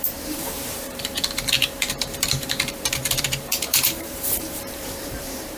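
Computer keyboard typing: two separate clicks, then a quick run of keystrokes for about three seconds, ending in two louder clicks. The sound is faint.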